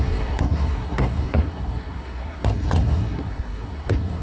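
Aerial fireworks shells bursting: about seven sharp bangs at irregular intervals, over a steady low rumble of more distant bursts.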